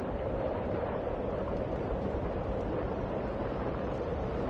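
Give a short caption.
Steady rush of wind on the microphone with rolling tyre noise from a bicycle riding along a paved path.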